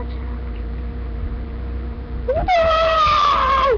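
A child's long, high-pitched scream, held about a second and a half in the second half, its pitch slowly falling and dropping at the end, over a steady low hum.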